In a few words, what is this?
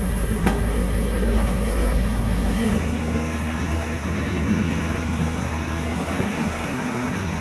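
excavator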